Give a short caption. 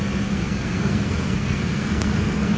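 A steady low mechanical hum.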